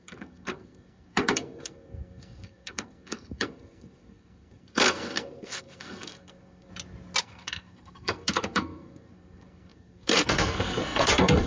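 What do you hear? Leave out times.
Hand tools clinking and knocking on metal as the strut and upper control arm bolts are being undone.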